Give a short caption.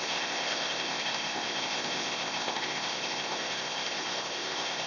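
Power drill running a 1 1/4-inch paddle bit through a kayak's deck, boring a large hole.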